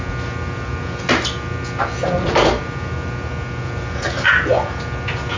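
A steady electrical hum and buzz of room tone, with a few brief faint knocks and rustles about one and a half, two and a half and four and a half seconds in.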